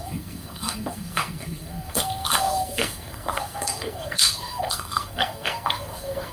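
Close-up eating sounds of a chicken fajita in a soft flour tortilla wrap: a bite at the start, then chewing with irregular wet mouth clicks and smacks, the loudest about four and a half seconds in.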